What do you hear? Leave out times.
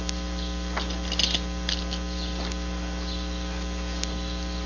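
Steady low electrical mains hum, with a few faint scattered clicks from handling the tools and screen.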